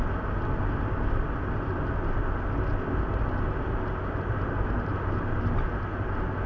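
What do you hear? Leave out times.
Car cabin noise while driving at road speed: a steady low engine hum and tyre rumble heard from inside the car.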